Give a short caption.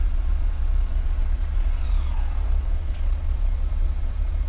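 A CNC tool grinding machine running, giving a steady low hum with a stack of higher tones above it. A few faint, brief higher-pitched sounds come and go over it.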